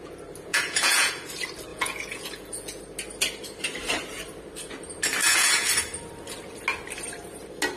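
Steel perforated skimmer clinking, knocking and scraping against an aluminium cooking pot as chicken masala and water are stirred, in scattered sharp clicks. Two louder, longer rushes of noise come about half a second in and again around the middle.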